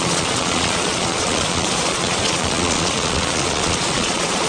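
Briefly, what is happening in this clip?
Steady rain falling.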